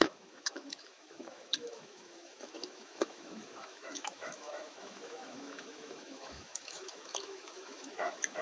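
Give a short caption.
A man chewing and biting a chicken leg piece in curry, eaten by hand.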